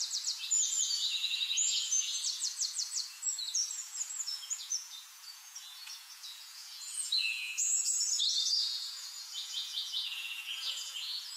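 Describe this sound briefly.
Songbirds singing.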